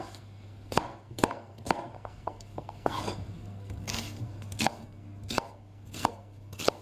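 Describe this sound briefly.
Knife slicing a red onion on a cutting board.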